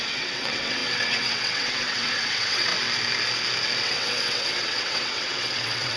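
Marx WM Crooks toy locomotive's open-frame electric motor and gears whirring steadily, with a thin high whine, as the train and its tinplate cars run on metal track.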